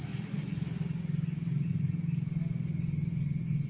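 A small engine running steadily, an even low hum that neither rises nor falls.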